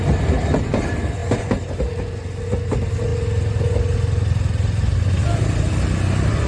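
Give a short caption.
Kagoshima City Tram car 9501 running along its track.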